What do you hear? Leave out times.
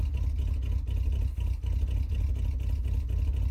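Chevrolet Z71 pickup truck's engine idling steadily, a deep, even rumble from the exhaust.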